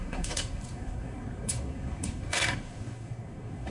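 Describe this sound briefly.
Brother industrial lockstitch sewing machine running in two short bursts of rapid stitching, sewing a zipper onto a cashmere strip, with a steady whine under the needle strokes. A few sharp clicks follow.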